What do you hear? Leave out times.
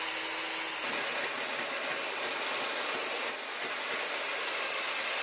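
Magnetic drill running and cutting a hole through a steel beam, a loud steady noise with a high whine.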